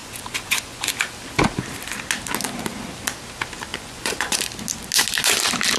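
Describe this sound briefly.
Clear plastic shrink wrap on a deck of cards being slit with a knife and peeled off.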